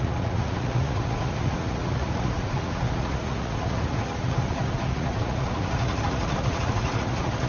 ventilation shaft from an oil shale mine 70+ meters below